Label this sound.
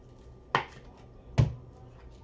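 tabletop knock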